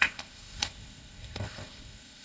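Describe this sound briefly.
A caravan jockey wheel being wound up by its crank handle: a series of sharp metallic clicks and clunks.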